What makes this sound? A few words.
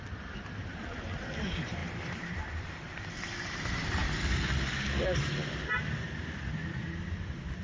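wind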